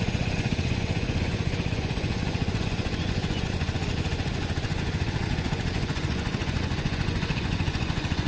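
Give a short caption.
Two-wheel power tiller's single-cylinder diesel engine running steadily with a fast, even chugging as the tiller drives through a muddy paddy field.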